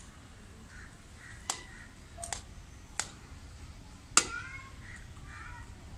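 A steel spoon clinking sharply against a steel bowl of cooked rice about five times; the loudest clink comes about four seconds in and rings briefly. Faint bird calls come in between the clinks.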